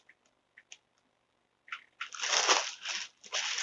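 Crinkling handling noise as cotton yarn cakes are picked up and moved about, in two short noisy bursts in the second half after about two seconds of near quiet broken only by a few faint clicks.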